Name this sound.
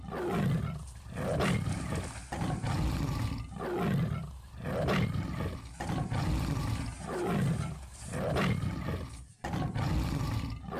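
animal roar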